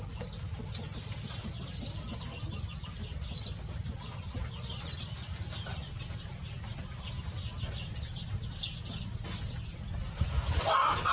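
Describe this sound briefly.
Chickens.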